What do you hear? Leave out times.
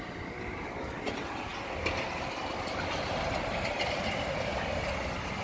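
A fairly steady low rumble of outdoor noise.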